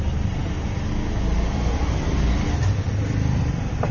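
A steady low mechanical rumble in the background, with no distinct knocks or tool contact.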